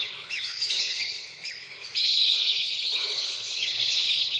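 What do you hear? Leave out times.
Recorded bird calls played loudly through a battery-powered hunting bird-caller speaker.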